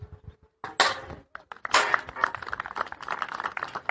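Two sharp smacks about a second apart, as kicks strike targets held up for them. A quick run of clapping follows.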